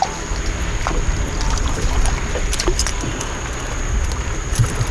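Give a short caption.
Water lapping against a small boat's hull, with a low steady rumble of wind on the microphone and a few light clicks and knocks scattered through. A faint steady high tone sits underneath.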